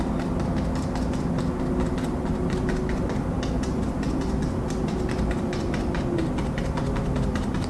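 Small paintbrush dabbing acrylic paint onto a canvas in quick, light, irregular taps, over a faint steady hum.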